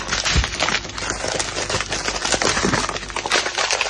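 Strips of small plastic bags of diamond-painting drills crinkling as they are handled and folded up.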